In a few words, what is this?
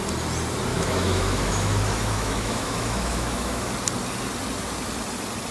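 rumble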